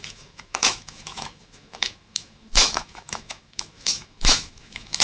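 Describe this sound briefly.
Candy packaging handled close to the microphone.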